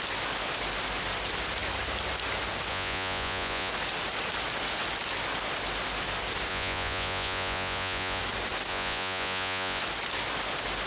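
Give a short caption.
Steady hiss and light patter of falling water, with faint scattered ticks throughout.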